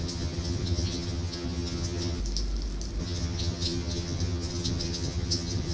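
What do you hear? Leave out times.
Light rain pattering and dripping, with irregular crackling ticks, over a steady low rumble.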